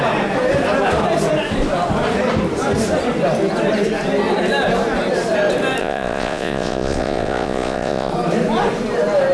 Marché Central Rissani, Marokko - Marché Central Rissani
People chatting on the market in Rissani. Zoom H4
Sijilmassa, Morocco